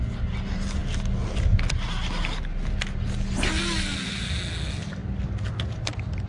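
Baitcasting reel handled during a cast: a few sharp clicks, and a whirring hiss of line running off the spool for a little over a second, about midway through. A low steady hum runs underneath.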